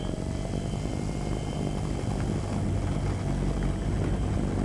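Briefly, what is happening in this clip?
Hangar 9 P-40 Warhawk RC model's motor and propeller running low with a rough rumble.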